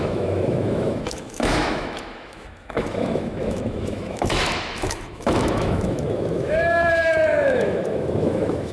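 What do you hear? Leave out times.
Skateboard wheels rolling on a wooden mini ramp, with repeated sharp clacks and bangs as the board pops, hits the metal coping and lands back on the ramp.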